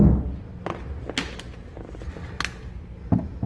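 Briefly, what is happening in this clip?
Light scattered knocks and clicks of handling.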